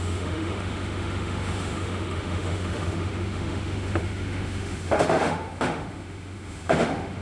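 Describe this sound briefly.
Crane truck's engine running steadily at idle while its hydraulic crane holds a load.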